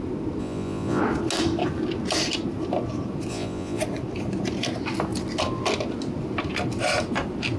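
Light, irregular clicks and taps of a small switch, wire and soldering tools being handled on a workbench while a wire is soldered onto the switch, over a faint steady hum.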